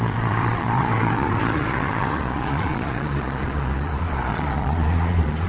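Steady traffic on a highway bridge alongside: a continuous rush of passing cars with a low engine hum, swelling slightly near the end.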